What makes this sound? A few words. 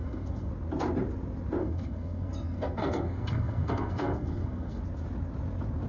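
tool handling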